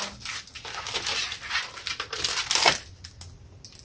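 Plastic packaging crinkling and rustling in irregular handling strokes, loudest about three seconds in, then a few faint ticks.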